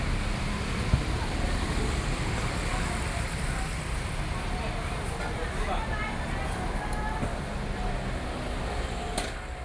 New Taipei City, Taiwan - Traditional markets